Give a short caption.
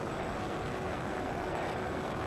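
Electric brushless motor and propeller of an FPV flying wing at full power, heard from the onboard camera, with heavy wind noise over the airframe.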